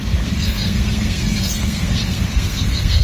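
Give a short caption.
Small narrow-gauge locomotive hauling an open passenger car, heard from a distance as a steady low rumble of the running train.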